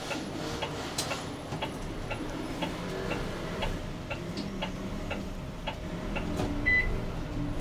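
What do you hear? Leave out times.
Cabin noise of a Zhongtong LCK6113SHEVG hybrid bus under way: a low running hum and rumble.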